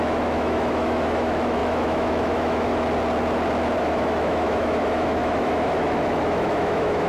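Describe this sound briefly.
Engine and propeller of a single-engine light aircraft running steadily in flight, heard from inside the cockpit.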